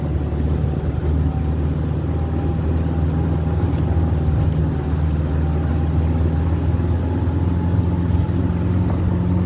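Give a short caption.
Small petrol engine running steadily.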